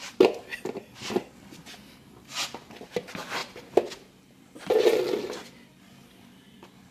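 A small plastic bowl being kicked along a hard floor: a few sharp knocks and scuffs, with a longer scraping stretch about two-thirds of the way through.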